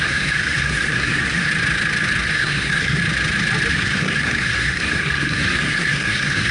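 Subaru Forester's flat-four engine idling steadily, under a constant high hiss.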